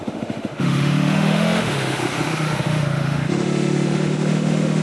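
Enduro motorcycle engine running steadily as the bike is ridden, starting about a second in, its pitch stepping down about two seconds in.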